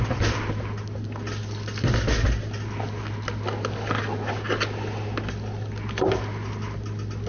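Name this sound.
packaging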